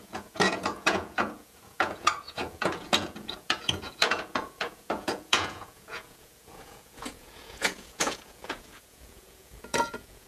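Rapid clicking and rattling of a fluorescent tube being twisted out of its sockets and lifted out of a metal ceiling light fixture, dense for about six seconds, then a few separate clicks near the end.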